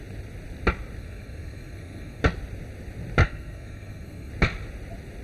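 Five sharp, irregularly spaced blows about a second apart, a hand tool splitting chair-leg billets out of hard wood, over the steady hiss of an old film soundtrack.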